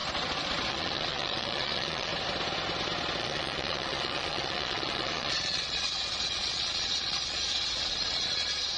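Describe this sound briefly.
Homemade circular sawmill ripping a teak log: the stationary engine runs steadily under the continuous noise of the large circular blade cutting through the wood. The cutting noise changes a few times as the log is fed through the blade.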